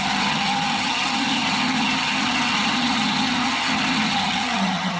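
Shopsmith driven by a converted treadmill motor, speeding up from about 2,000 to nearly 4,000 RPM on its variable-speed control with a rising whine and steady whir, then starting to slow near the end.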